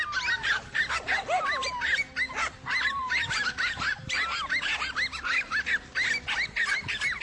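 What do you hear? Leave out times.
Several dogs barking over one another without pause, a pack holding a large lizard at bay.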